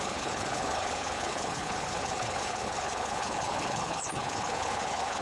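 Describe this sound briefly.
Pinzgauer 712M's air-cooled four-cylinder petrol engine running at a steady idle.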